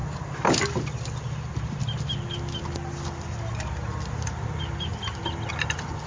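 Wooden PlayTunes marimba frame being folded up: one sharp wooden knock about half a second in, then lighter knocks and clicks as the legs and bar frame shift, over a steady low rumble.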